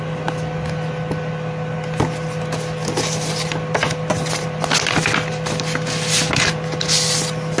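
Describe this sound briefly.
Paper inserts and a cardboard box being handled.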